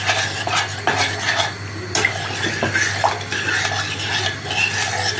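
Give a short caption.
A metal spoon stirring milk in a stainless steel pot, clinking and scraping against the sides and bottom in quick, irregular strokes. The starch and sugar are being dissolved into the milk for a semolina pudding.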